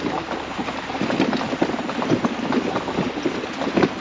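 Mobility scooter rolling over a rough dirt trail, rattling and clacking over the bumps with a steady rumble underneath.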